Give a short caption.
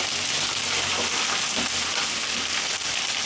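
Potato sticks and bacon sizzling steadily as they fry in a non-stick frying pan.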